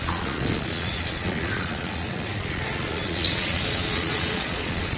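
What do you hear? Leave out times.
Battered raw-banana pakoras deep-frying in hot oil in a steel kadhai.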